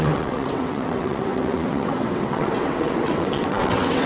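A cardboard box set down on a wooden workbench with a single thump near the end, over a steady low hum. A loud swishing burst at the very start, a door or a transition sound, is the loudest thing.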